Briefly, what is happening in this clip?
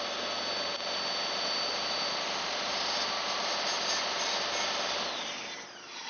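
Dewalt DW7491 table saw's motor switched on.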